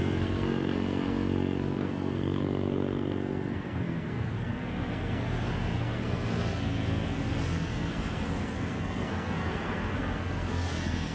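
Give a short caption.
Road traffic.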